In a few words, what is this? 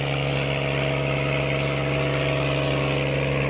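tractor engine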